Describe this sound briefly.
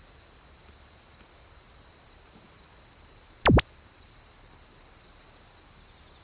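Night ambience: an insect trilling steadily at a high pitch in rapid pulses.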